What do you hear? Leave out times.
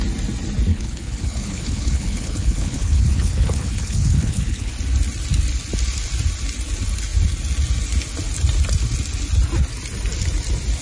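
Macaroni and cheese in a glass baking dish sizzling in a hot wood-fired oven, a steady hiss with the occasional faint pop from the fire.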